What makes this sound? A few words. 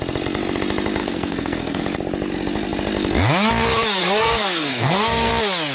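chainsaw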